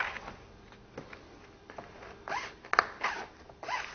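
Short rasping scrapes, several in a row, of the rigid plastic edge of a foam door weather strip being pushed along into the groove of a door frame.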